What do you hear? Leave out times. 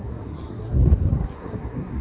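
Wind buffeting the microphone in uneven low rumbles.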